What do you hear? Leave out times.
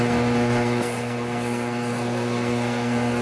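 Crankshaft grinder running, its stone wheel grinding the damaged, out-of-round rod journal of a Triumph 650 unit crankshaft, over a steady electric motor hum.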